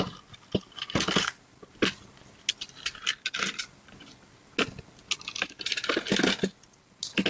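Small screwdriver working the screws of a handheld meter's plastic case, then the case halves being handled and pulled apart: faint, irregular plastic clicks and short scrapes.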